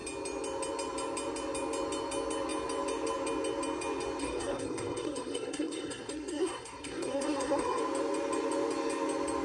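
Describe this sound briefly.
A steam locomotive's chime whistle sounds two long, chord-like blasts.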